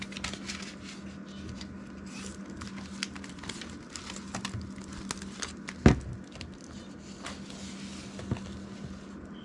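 Paper banknotes and a clear plastic binder envelope rustling and crinkling as cash is counted and slipped in, with one sharper knock a little past halfway. A faint steady hum runs underneath.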